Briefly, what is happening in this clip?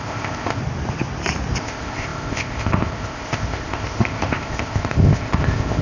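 Sneakers running and scuffing on a hard tennis-court surface, with a soccer ball being kicked and bouncing, giving many short, sharp knocks at uneven intervals.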